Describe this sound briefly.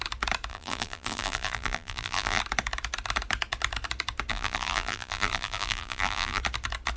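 Steady, fast typing on an NK65 Entry Edition mechanical keyboard with lubed Gazzew Boba U4T 62g tactile switches and MT3 keycaps, recorded up close. The keystrokes come in a dense, even stream.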